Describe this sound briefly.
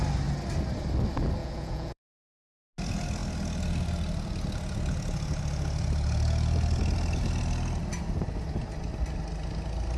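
Trackmobile 5TM rail car mover's Hercules G-3000 engine running.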